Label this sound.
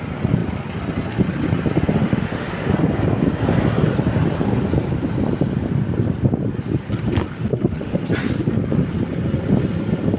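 wind noise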